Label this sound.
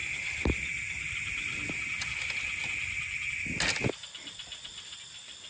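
insect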